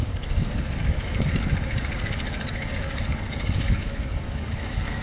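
Yanmar 4TNE88 four-cylinder diesel engine of a YEG-20 20 kVA generator set running steadily.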